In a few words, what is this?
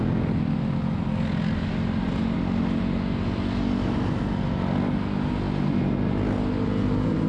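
motorcycle engine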